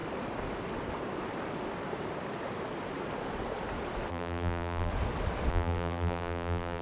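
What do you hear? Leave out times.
Shallow river rapids rushing over rocks, a steady hiss of white water close to the microphone.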